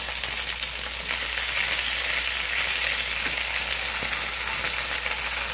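Floured beef cubes sizzling hard in hot oil in a frying pan over high heat, with a spatula scraping and turning the pieces. The sound cuts out for an instant near the end.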